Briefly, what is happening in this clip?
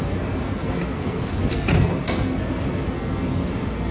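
Washington Metro railcar's steady rumble.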